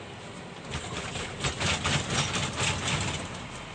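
Truck engine and road noise heard from inside the cab while driving, with a louder stretch of low rumbling and rattling knocks from about one to three and a half seconds in.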